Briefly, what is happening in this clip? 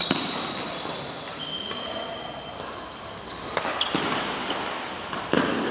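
Badminton doubles rally: sharp racket strikes on the shuttlecock at irregular intervals, with short high squeaks of court shoes on the mat between them.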